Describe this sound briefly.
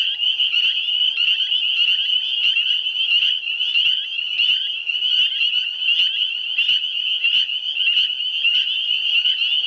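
Dense spring breeding chorus of frogs: many high-pitched calls overlapping into one steady, loud, noisy din.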